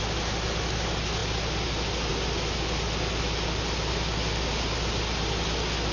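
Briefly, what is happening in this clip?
Mini combine harvester running steadily as it cuts wheat: a steady engine hum under a loud, even rushing noise from the machine.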